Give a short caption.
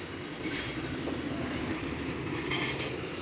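Container freight train wagons rolling past: a steady rumble of steel wheels on rail.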